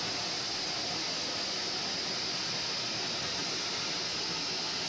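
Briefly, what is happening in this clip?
Sawmill band saw cutting lengthwise through a large mahogany log: a steady, even high-pitched hiss with no break.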